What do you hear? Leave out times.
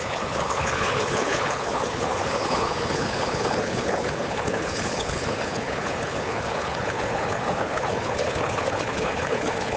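Long model goods train on a garden railway rolling past, its many wagon wheels rumbling and clicking along the metal track.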